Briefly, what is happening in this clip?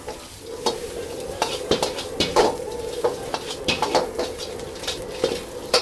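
Metal wok ladle scraping and clanking against a wok while potatoes, dried chilies and scallions are stir-fried and tossed, with the oil sizzling.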